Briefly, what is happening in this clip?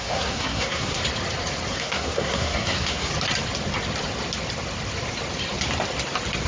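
Heavy rain falling in a windy thunderstorm, a steady rushing wash with a low rumble of wind, dotted throughout with sharp taps of drops striking nearby hard surfaces.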